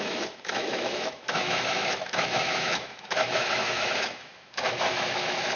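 Food processor motor run in a series of short pulses, each under a second with brief pauses between, its blade chopping tomatoes, garlic and basil in the bowl.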